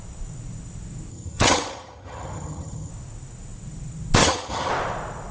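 Two shots from a Ruger Mark II .22 LR semi-automatic pistol, about three seconds apart, each a sharp crack with a short echoing tail. Insects chirr steadily in the background.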